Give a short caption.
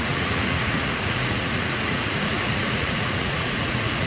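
Heavy rain pouring down steadily, a dense unbroken hiss.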